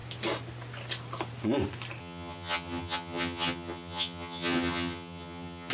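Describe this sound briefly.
Close-up mukbang eating sounds: chewing, lip smacks and wet mouth clicks as rice and fried egg are eaten by hand, coming irregularly, with a few louder smacks, over a steady low hum.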